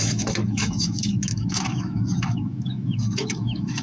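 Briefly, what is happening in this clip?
Close-up eating sounds: a taco being bitten and chewed, with irregular crackles and the crinkle of its paper wrapper, over a steady low hum.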